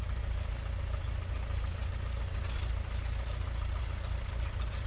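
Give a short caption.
1968 International Harvester B275's 2.3-litre four-cylinder diesel engine running steadily while the tractor pulls a two-furrow trailed plough through the soil.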